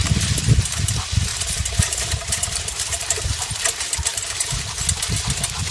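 Low, uneven rumble with light scattered ticks from a dog-drawn suspension sulky rolling along a dirt road.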